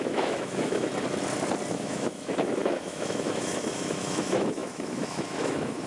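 Steady, gusty wind buffeting the camcorder microphone, with a vehicle engine running faintly behind it.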